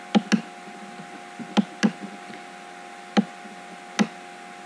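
Computer mouse button clicking six times over a faint steady electrical hum: two quick double clicks, then two single clicks.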